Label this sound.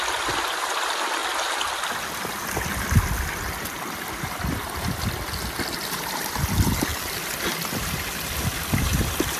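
waterfall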